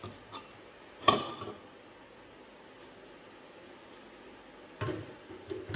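Kitchen utensils knocking and clinking: one sharp clatter about a second in, then a few more knocks near the end as a stainless-steel mixer-grinder jar is handled and set onto its base.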